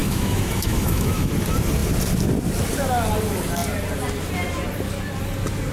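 People talking in the background over a steady low rumble, with a few light clicks.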